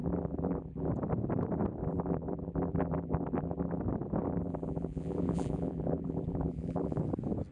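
Strong wind buffeting the camera microphone: a loud, gusty low rumble with constant crackling spikes, and a thin high hiss joining around five seconds in.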